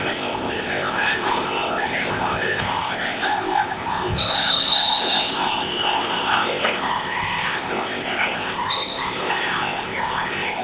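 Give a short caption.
Gymnasium crowd of spectators talking and calling out, many voices at once.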